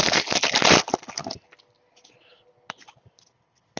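Crinkly plastic wrapper of a Panini Totally Certified basketball card pack being torn open and crumpled, a dense crackle that stops about one and a half seconds in. Near the end come two single clicks.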